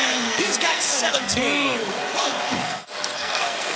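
Basketball game sound from the court: sneakers squeaking on the hardwood and the ball bouncing over arena crowd noise. The sound cuts out abruptly about three seconds in, then resumes.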